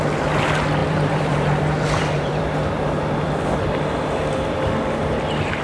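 Shoreline ambience: a steady rush of wind on the microphone over small waves at the water's edge, with a constant low hum underneath.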